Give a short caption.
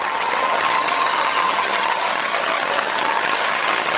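Arena crowd cheering and shouting with applause, many voices overlapping throughout.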